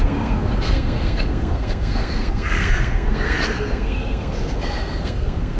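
A crow cawing twice in quick succession about two and a half seconds in, two short harsh calls, over a steady low city rumble.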